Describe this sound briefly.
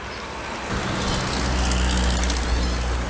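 Road traffic outdoors.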